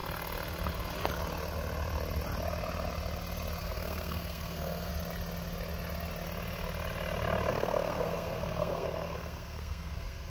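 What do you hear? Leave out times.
Engine and rotor of a small open-frame ultralight rotorcraft in forward flight.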